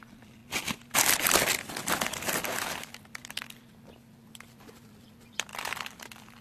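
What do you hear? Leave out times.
Tissue paper crinkling and rustling in bursts as hands dig through a packed box and unwrap a bath bomb.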